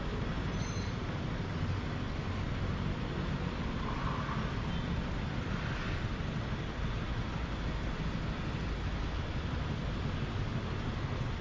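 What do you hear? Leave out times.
Steady low rumble of city background noise.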